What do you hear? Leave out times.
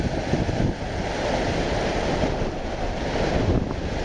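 Wind buffeting the microphone over small waves washing and breaking on a rocky shoreline, a steady rumbling noise.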